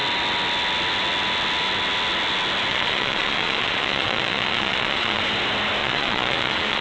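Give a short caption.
Small radio-controlled model airplane's motor and propeller running steadily in flight, heard from a camera mounted on the plane.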